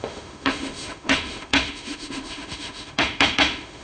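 Chalk writing on a blackboard: a series of short, sharp chalk taps and strokes, ending in a quick run of three near the end.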